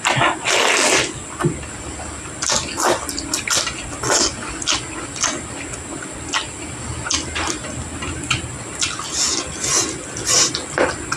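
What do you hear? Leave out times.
A person slurping and chewing instant noodles in broth.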